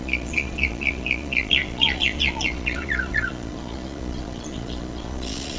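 A songbird singing faintly outdoors: a quick run of short, high repeated chirps, about four a second, ending with a few lower falling notes about three and a half seconds in.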